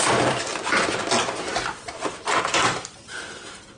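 Cardboard packaging rustling and scraping as plastic lamp-arm tubes are pulled out of a fitted cardboard insert, with light clatters of the plastic parts. The noise dies down about three seconds in.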